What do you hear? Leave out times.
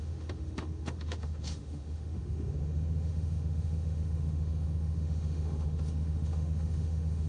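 Truck engine running, heard from inside the cab.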